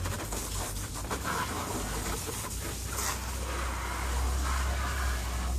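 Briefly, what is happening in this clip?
Water from a garden hose spraying and splashing onto a quad bike's tyres and bodywork and the wet concrete around it, a hiss that rises and falls as the jet moves.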